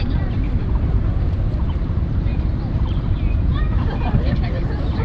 At the university, Bird sounds, Goose calls, pigeon
Taipei City, Taiwan, 4 March, 16:30